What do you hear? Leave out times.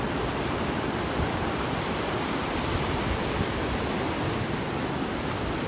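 Ocean surf breaking and washing in, with wind rumbling on the microphone.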